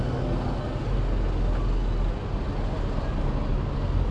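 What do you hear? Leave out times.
Town-centre road traffic at a junction: car and bus engines running with a continuous low rumble as vehicles pass and pull away.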